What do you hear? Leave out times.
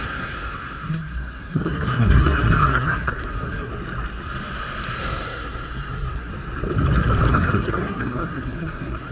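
Scuba regulator breathing heard underwater: a hiss on each inhale.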